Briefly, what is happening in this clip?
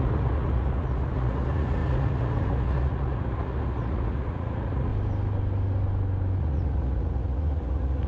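Motorbike riding along a road: a steady engine drone with wind rumble on the microphone.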